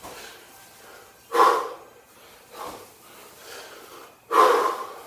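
A man breathing hard through a set of kettlebell lifts: a loud forceful exhale with each rep, two in this stretch about three seconds apart, with quieter breaths between.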